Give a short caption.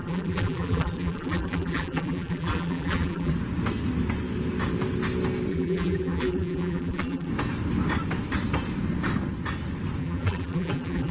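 Loaded mineral hopper wagons of a freight train rolling past close by: a steady rumble of steel wheels on the rails, with rapid clicking as the wheelsets cross the rail joints.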